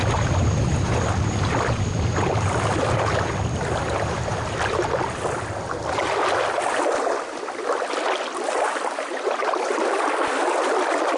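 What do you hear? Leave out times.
Beach ambience of small waves washing on the shore, a steady wash of water noise that rises and falls in irregular surges.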